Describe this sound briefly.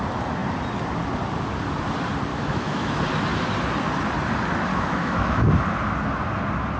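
Outdoor background of a steady low traffic hum.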